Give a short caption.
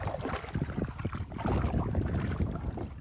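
Shallow, muddy creek water sloshing and splashing around a person wading, with a few faint knocks and scrapes from a crab hook working among mangrove roots and mud.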